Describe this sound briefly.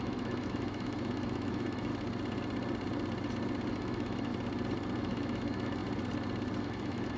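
Steady mechanical whirr and hum of an 8mm film projector running, unchanged across the picture's cuts: the transfer noise of a silent home movie, with no sound from the snowy scenes themselves.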